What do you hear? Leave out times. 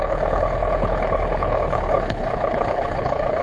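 GAZ-66 truck's V8 petrol engine running steadily at low revs as the truck creeps forward through snow.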